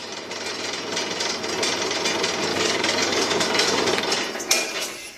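Pillar drill running and boring a hole through a wooden knife-handle scale, a steady mechanical whirr and rattle with a low hum. Near the end there is a brief sharp sound, and the noise then dies away as the drill winds down.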